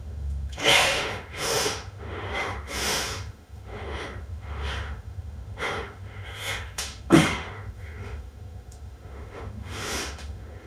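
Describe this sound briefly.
A man breathing hard through a set of bicep curls.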